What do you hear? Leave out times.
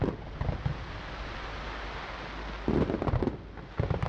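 Fireworks display: aerial shells bursting in loud bangs at irregular intervals, often two or three in quick succession, over a continuous rushing noise.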